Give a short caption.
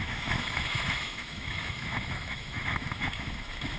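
Wind buffeting the microphone while skiing downhill, with skis sliding and scraping over snow.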